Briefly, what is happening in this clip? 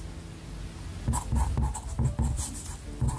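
Pencil writing on paper over a cutting mat: a quick run of short scratching strokes and light taps in several bursts as characters are written.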